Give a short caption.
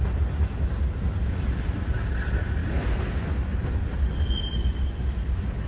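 Freight cars rolling past on the rails with a steady low rumble of wheels on track.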